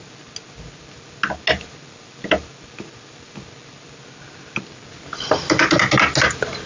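A few single computer-mouse clicks, then a quick burst of computer-keyboard typing about five and a half seconds in, over near-silent room tone.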